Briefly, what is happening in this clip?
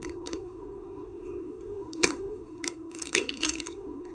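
A hen's egg cracked against the rim of a ceramic bowl.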